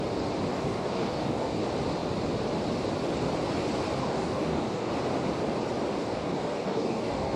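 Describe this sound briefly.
Ocean surf breaking against the rocks at the foot of a sea cliff, heard from above as a steady wash with gentle swells, mixed with some wind.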